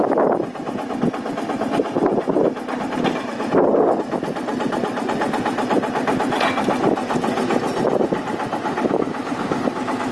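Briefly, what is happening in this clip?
An engine running.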